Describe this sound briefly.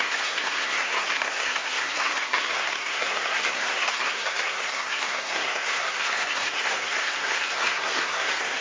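Audience applauding: steady, even clapping from a large seated crowd after a choir performance.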